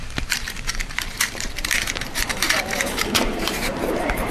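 Soft scattered clicks and rustles of a cardboard matchbox being handled as a match is taken out, before the strike.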